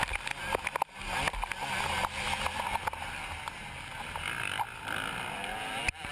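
Motocross bike engine revving hard, its pitch rising and falling with the throttle, heard from a camera worn by the rider, with wind noise and other motocross bikes close by; the sound dips sharply for a moment about a second in and again near the end.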